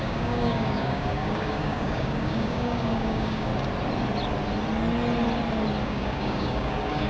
Poznan, balcony - lawnmowers race
maintenance workers racing their lawnmowers since six in the morning. drilling sound of the engines permeated the usually calm area for three straight hours.
7 June 2013, ~08:00